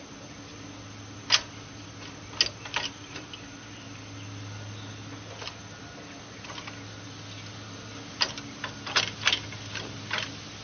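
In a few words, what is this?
ratchet wrench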